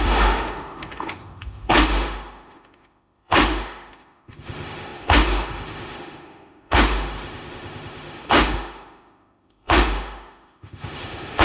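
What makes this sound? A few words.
pistol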